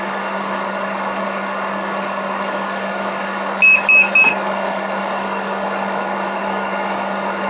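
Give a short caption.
Hobby LiPo charger's cooling fan running steadily while it discharges a LiPo pack.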